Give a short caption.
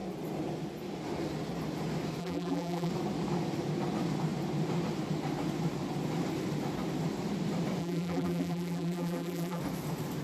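London Underground train running past on the surface tracks, a loud steady rumble of wheels on rail.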